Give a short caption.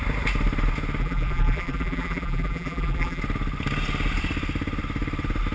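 Enduro dirt bike engine running steadily while riding a dirt forest trail.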